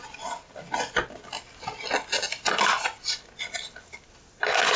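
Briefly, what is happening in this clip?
Cardboard cereal box opened by hand, with scattered light clicks and rustles.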